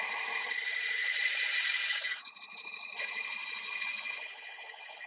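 18-inch Monarch lathe running while a grooving insert cuts a thread-relief groove into a hydraulic cylinder tube: a steady whine from the machine under a rough cutting noise. About two seconds in, the cutting noise drops away and the lathe keeps running.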